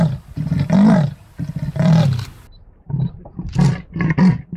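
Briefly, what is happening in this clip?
Leopards giving their sawing roar.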